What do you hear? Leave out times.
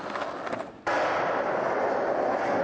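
Skateboard wheels rolling on concrete, with the clatter of the board during tricks, over several clips. The sound breaks off and starts again abruptly several times.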